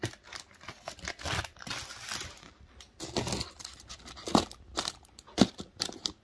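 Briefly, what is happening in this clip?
Paper and foil packaging of a box of pralines crinkling and rustling as it is handled: a quilted paper cover sheet and a gold-foil tray with its cups. The crackles are irregular and come in clusters, with short pauses between them.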